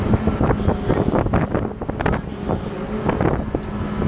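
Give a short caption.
Heavy machinery engine running steadily with a constant low hum, with scattered metallic knocks and clanks and wind noise on the microphone.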